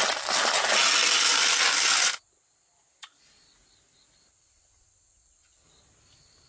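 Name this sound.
rustling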